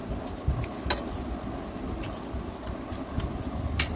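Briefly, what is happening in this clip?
Metal spoon clinking and scraping against a plate as fried rice is scooped up and eaten, in irregular sharp clinks, several in quick succession at times.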